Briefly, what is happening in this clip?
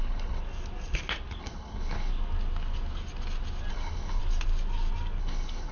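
Sports trading cards being handled and shuffled through by hand: scattered light clicks and taps of card stock.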